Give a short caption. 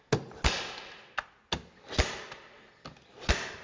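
Manual staple gun firing staples into a wooden frame: a series of about six sharp snaps at uneven intervals, each with a short decaying ring, plus a couple of fainter clicks.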